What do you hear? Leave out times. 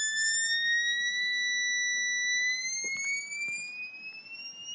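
Piezo driver sounding a tone with several overtones as the signal generator's frequency is swept upward by hand.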